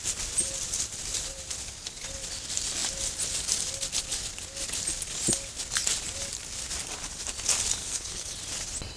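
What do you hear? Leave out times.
Dry leaf litter rustling and crackling under a South American coati as it forages.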